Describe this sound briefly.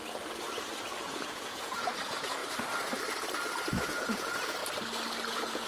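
Water pouring steadily from a pipe spout.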